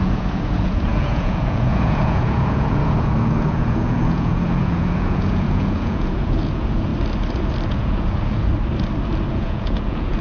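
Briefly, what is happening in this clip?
Road traffic noise and wind rumble on a handlebar-mounted action camera's microphone while cycling: a steady low rumble, with motor vehicles passing.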